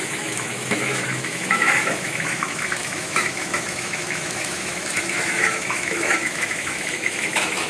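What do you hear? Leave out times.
Kitchen noise: a steady rushing hiss with scattered clinks and knocks of metal pots and dishes.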